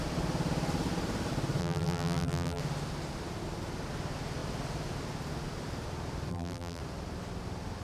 篤行十村, Magong City - In large trees
In large trees, Wind, Birds singing, Traffic Sound
Zoom H6 Rode NT4
Penghu County, Taiwan, 23 October 2014